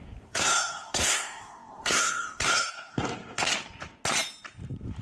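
Rifle shots in quick succession, about six in four seconds, each followed by the clang of a steel plate target being hit and ringing on.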